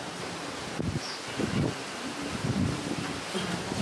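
Wind and rustling leaves in dense trees, with one sharp knock about a second in and a few faint low sounds after it.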